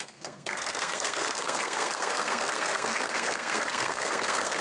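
Audience applauding: a few scattered claps, then full, steady clapping from under a second in.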